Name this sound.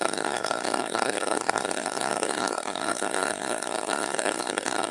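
MIG welder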